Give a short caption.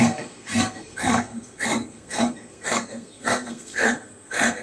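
Large tailor's shears cutting through white kurti fabric.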